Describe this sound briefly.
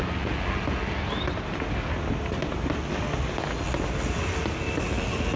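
Many fireworks and firecrackers going off across the city, sharp bangs in quick, irregular succession over a constant crackling background.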